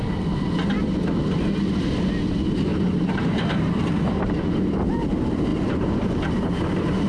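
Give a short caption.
Bolliger & Mabillard hyper coaster train running its course at speed: a steady roar of wheels on steel track mixed with wind blasting the microphone.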